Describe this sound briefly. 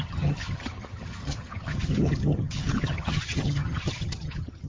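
Wind buffeting the microphone in uneven gusts, with irregular splashing and sloshing of shallow water as people wade.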